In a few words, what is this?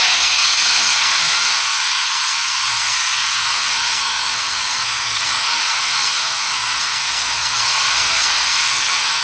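hair dryer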